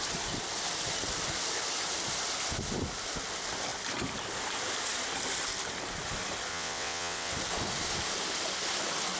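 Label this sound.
rushing water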